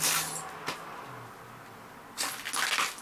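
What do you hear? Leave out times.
Cowboy boots stomping and grinding broken vintage radio tubes on concrete: glass and metal fragments crunching and clinking under the heels in quick repeated stomps.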